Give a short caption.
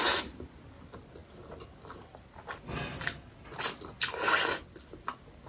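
Close-up eating sounds: spicy Buldak ramen noodles slurped off a fork and chewed.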